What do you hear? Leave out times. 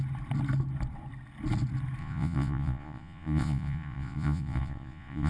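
Water rushing along the hull of a racing pair rowing shell, with wind on the microphone.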